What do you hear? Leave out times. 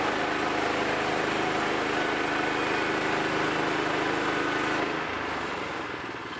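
Gasoline engine of a Woodland Mills portable bandsaw mill running steadily while its band blade cuts through a Douglas fir log.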